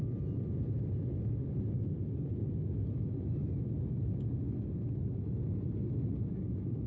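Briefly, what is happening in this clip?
Passenger jet cabin noise during the takeoff roll and initial climb: the engines at takeoff thrust make a loud, steady, low rumble.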